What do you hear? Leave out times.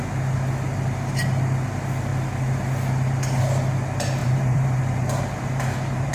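Scattered clinks and knocks of kitchen pots, pans and utensils over a steady low hum.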